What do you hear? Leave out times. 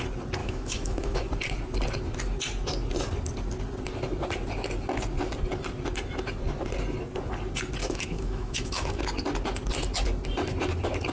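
Close-up eating sounds of a person eating by hand: wet chewing, lip smacks and clicks.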